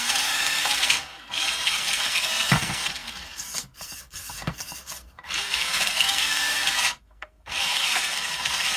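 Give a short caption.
Tamiya Comical Avante RC buggy's stock electric motor and four-wheel-drive gearbox revving with the wheels spinning free in the air.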